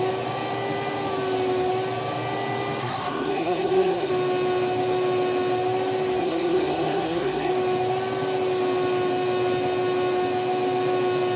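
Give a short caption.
Shop vacuum running steadily with a constant whine, its hose working over the coil springs of an old seat frame to pull out rotted burlap padding and dirt.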